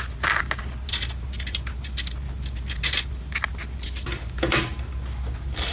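Scattered light clicks and rustles of hands handling assembly parts, a wooden handle and its bolt hardware being fitted into a wheel hoe's steel handle mount, with a louder click near the end, over a steady low hum.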